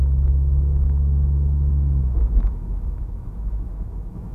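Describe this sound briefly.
Turbocharged Mazda MX-5 engine and road rumble heard inside the cabin.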